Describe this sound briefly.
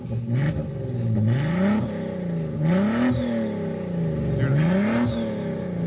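Volkswagen Design Vision GTI concept's twin-turbo V6 revved repeatedly while stationary, heard at its twin exhaust tips.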